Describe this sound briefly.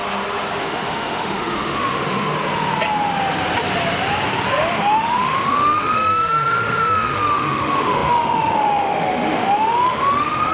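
Fire apparatus sirens responding to a call. A wail rises and falls.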